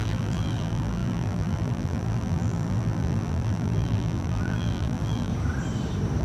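Pond-side woodland ambience: a thin, steady high insect drone and a few short bird chirps over a steady low rumble.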